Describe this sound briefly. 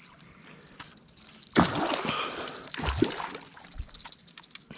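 A steady chorus of crickets, with several bursts of splashing from a large hooked Murray cod thrashing in the water at the bank's edge.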